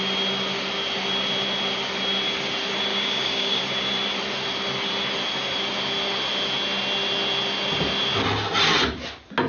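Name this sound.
wood scraping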